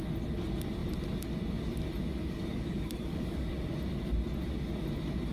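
Steady low rumble inside the cabin of a Boeing 737-700 rolling along the runway after landing, spoilers up, with a few faint light rattles.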